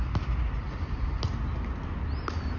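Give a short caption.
Several sharp thuds of a football being kicked and touched on artificial turf.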